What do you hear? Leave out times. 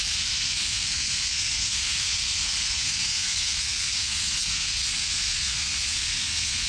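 Massed sound of a huge flock of common starlings in a murmuration: a continuous hissing rush of wings and chatter.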